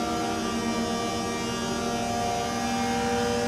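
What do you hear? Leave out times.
Hershey Bears ice-hockey goal horn sounding one long, steady blast with several tones sounding together.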